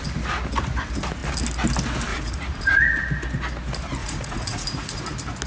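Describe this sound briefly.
Miniature schnauzer moving about on carpet.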